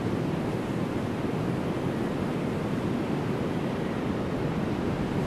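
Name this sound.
ocean waves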